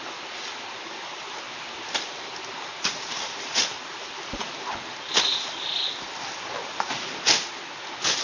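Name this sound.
knife cutting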